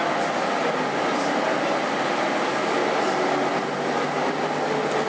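Cabin noise of a SOR CN 8.5 midibus under way: steady engine drone and road rumble, with faint tones that drift slightly in pitch.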